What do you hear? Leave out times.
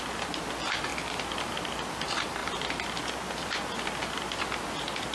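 Irregular light clicks and taps from a hot glue gun being squeezed and craft pieces being handled, over a steady hiss.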